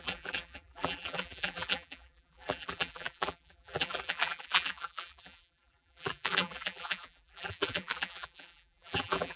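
A deck of oracle cards being shuffled by hand in short crackling bursts with brief pauses between them, then a single card laid down on a wooden table near the end.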